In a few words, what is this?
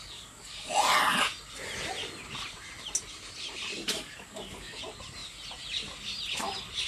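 chickens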